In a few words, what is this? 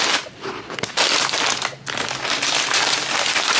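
rustling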